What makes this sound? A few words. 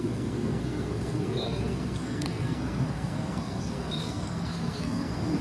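bird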